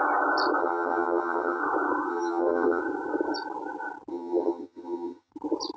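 JR Shikoku 8600 series electric train running away into a tunnel, its rumble with small knocks fading out about two-thirds of the way through. Faint short high chirps repeat about once a second.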